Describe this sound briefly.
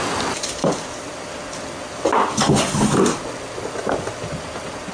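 A cat scrambling in and against cardboard boxes.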